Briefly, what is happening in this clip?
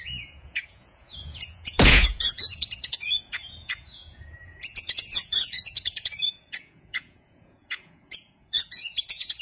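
Oriental magpie robin singing.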